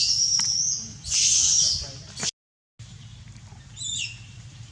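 Baby macaque crying: two long, shrill screams in the first two seconds. The sound then cuts out abruptly, followed by quieter forest background with one short falling call near the end.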